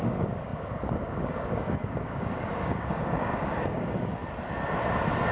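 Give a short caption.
Airbus A330-300's twin Rolls-Royce Trent 700 turbofans at takeoff thrust during the takeoff roll and climb-out.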